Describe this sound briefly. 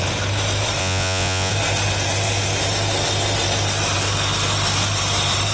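350 cubic inch GM crate V8 with a four-barrel Edelbrock carburetor, idling steadily just after being started.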